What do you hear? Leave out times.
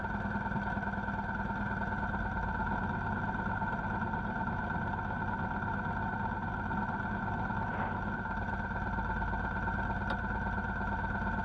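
Motorcycle engine running at a steady speed, heard close from the rider's own bike.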